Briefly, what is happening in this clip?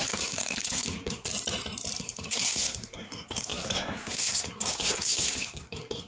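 Cardboard box flaps and plastic laptop packaging rustling and crinkling as they are handled, in irregular short scrapes and crackles.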